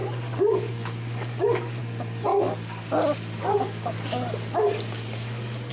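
Young Šarplaninac puppies giving a string of short, high yelps and whimpers, about seven or eight of them, stopping about five seconds in.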